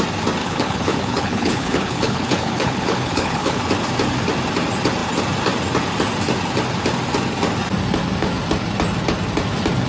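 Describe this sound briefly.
Automatic flatbread production line running.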